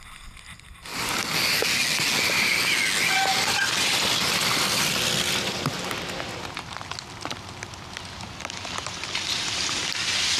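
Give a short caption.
Cyclocross bike ridden over a wet, rough course, heard from a camera mounted on the bike: tyre and wind noise with frequent knocks and rattles.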